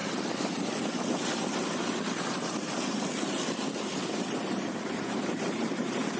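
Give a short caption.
Boat engine running steadily under a constant rushing noise.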